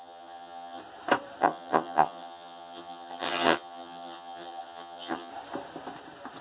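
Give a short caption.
A deck of tarot cards being shuffled by hand: scattered soft clicks and taps of cards.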